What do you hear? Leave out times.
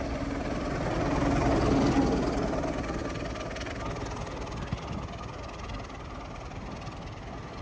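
Steam traction engine on steel wheels passing by on a tarmac road.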